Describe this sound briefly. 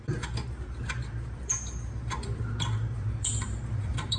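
A ratchet on an extension clicking in scattered strokes as a rusty rear caliper bracket bolt is worked loose, with a few short high-pitched squeaks among the clicks.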